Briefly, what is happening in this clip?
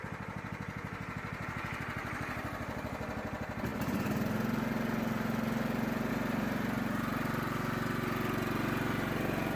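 John Deere LT155 lawn tractor's single-cylinder Kohler Command engine running at a low idle with an even, rapid pulse.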